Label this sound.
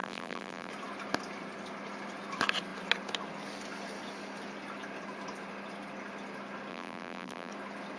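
wristwatch handling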